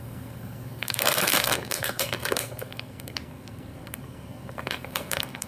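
Plastic film packet of chilled yakisoba noodles crinkling as it is picked up and handled. There is a dense burst of crackling starting about half a second in, then a few scattered crinkles.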